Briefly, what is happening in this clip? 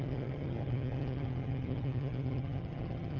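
Honda XR650 dirt bike's single-cylinder four-stroke engine running at low speed, its pitch rising and falling with the throttle.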